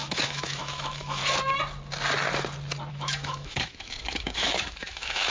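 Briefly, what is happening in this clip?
Steel shovel chopping and scraping into dry, hard-packed soil, a string of separate strikes. Chickens cluck a few times between the strikes.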